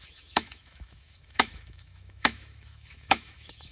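Dry lemon-tree wood being struck to break it up for firewood: five sharp wooden whacks, evenly spaced a little under a second apart.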